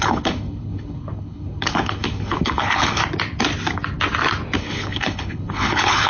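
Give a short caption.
Hard pieces of a pet puzzle feeder clicking and scraping as a hand slides its cups and turns its centre disc, in three clusters of rapid clacks.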